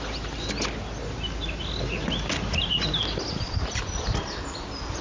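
Open-air field ambience: faint birds chirping over a low steady rumble, with a few scattered sharp clicks and knocks.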